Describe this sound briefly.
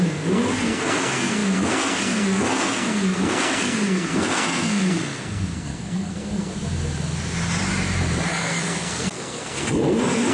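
Audi R8 GT Spyder's V10 engine revving while standing: after a rushing noise, one long rise in pitch, a short idle.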